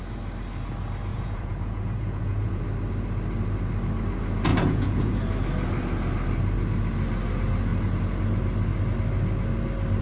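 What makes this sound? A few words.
excavator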